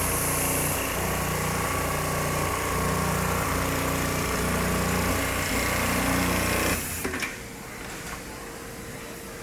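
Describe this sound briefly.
Garudan GPS 6032 programmable pattern sewing machine stitching a safety-shoe upper held in a clamp jig, running steadily.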